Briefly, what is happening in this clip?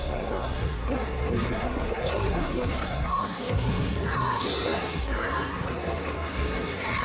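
Basketball bouncing on a hardwood gym floor during play, with a few sharp knocks of the ball, under shouts and chatter from players and spectators echoing in the large hall.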